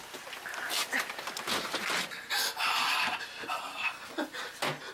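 A person panting and breathing heavily while carrying someone, with clothing rustling close to the microphone and a couple of knocks.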